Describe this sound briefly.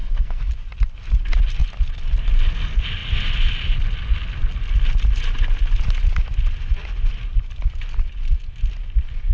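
Mountain bike riding fast down a dirt trail: wind buffeting the handlebar-mounted camera's microphone as a steady low rumble, with tyre noise on the dirt and the bike rattling and knocking over bumps.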